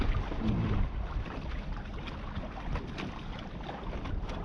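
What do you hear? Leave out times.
Wind buffeting the microphone and choppy water sloshing and slapping around a kayak as it moves through rough sea, with occasional knocks.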